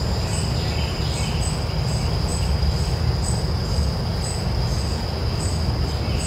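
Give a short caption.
Crickets and other insects chirping without pause.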